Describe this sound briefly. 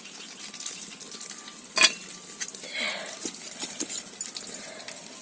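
Dry garlic skins crackling and rustling as cloves are peeled by hand against a blade.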